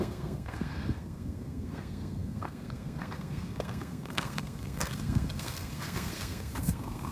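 Footsteps on desert ground: scattered light ticks and scuffs over a low, steady rumble.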